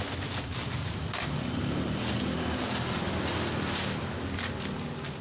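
Clear plastic bag crinkling and rustling as it is handled and opened, with a sharp click about a second in, over a low steady hum.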